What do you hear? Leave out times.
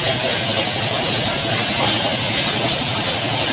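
Engine-driven corn sheller running steadily while cobs are fed into it. Its engine noise and the clatter inside the drum blend into one continuous, even sound.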